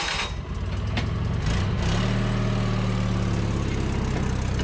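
Engine of a small rail motor car (speeder) starting abruptly and running as the car moves off along the track, its pitch rising about two seconds in.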